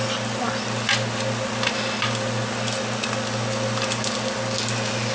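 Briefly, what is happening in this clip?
Rice noodles dropping from a colander into a wok, giving a few scattered ticks.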